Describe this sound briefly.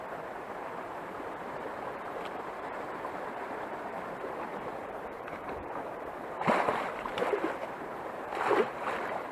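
Steady noise of flowing river water.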